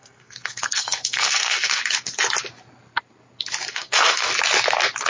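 A hockey card pack wrapper being torn open and crinkled by hand, in two spells of rustling with a single click between them; the second spell is louder.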